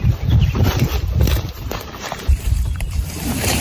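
Footsteps through grass and weeds, with plants brushing and a few irregular light snaps, the sharpest about one and a half seconds in.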